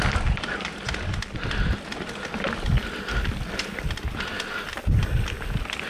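Mountain bike rolling down a dirt forest trail: tyres running over packed earth, leaves and loose stones, with the frame rattling and clicking over bumps and wind rumbling on the microphone. A heavier jolt comes about four and a half seconds in.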